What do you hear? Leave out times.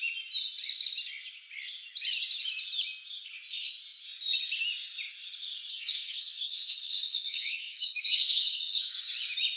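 A chorus of small birds chirping and trilling without a break, many overlapping short calls with fast rattling trills now and then.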